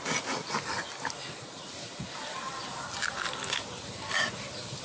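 Kitchen knife cutting through a whole raw fish on a wooden chopping board, making a run of short crunching, scraping cuts. A louder sharp crunch comes about four seconds in.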